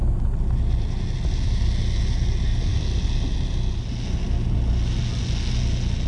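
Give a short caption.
Fishing boat's engine running with a steady low rumble.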